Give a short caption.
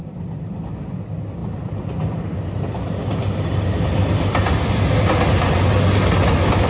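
JR Shikoku 2700 series diesel express train passing.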